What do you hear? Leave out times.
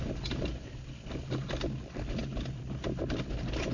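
Mountain bike riding a dirt forest trail, heard through a camera carried with the rider: wind rumbling on the microphone, with frequent knocks and rattles from the bike jolting over roots and bumps.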